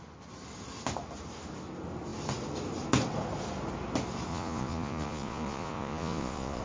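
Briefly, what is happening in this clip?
Boxing gloves punching a reflex ball on a cord: irregular sharp smacks, often two in quick succession.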